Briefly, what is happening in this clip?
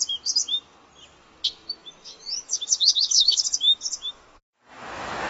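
Small songbird singing two quick phrases of high twittering chirps and rising whistles, with a short pause between them.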